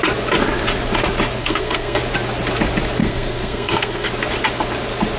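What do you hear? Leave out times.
Irregular small clicks and knocks of hands and a screwdriver working on a BSR record changer's mechanism.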